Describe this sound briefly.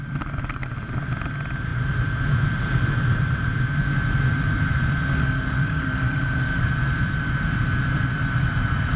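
Zipline trolley pulleys running along the steel cable at speed.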